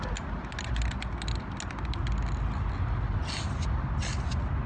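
Aerosol spray-paint can: the mixing ball clicks and rattles as the can is handled, then two short hisses of spray a little past halfway.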